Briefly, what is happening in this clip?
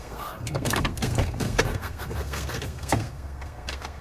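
A car door opening and shutting as a passenger climbs out, amid knocks and rustles of movement in the seat.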